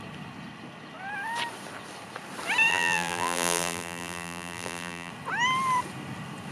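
Domestic cat meowing three times, short calls about two seconds apart, the middle one the loudest.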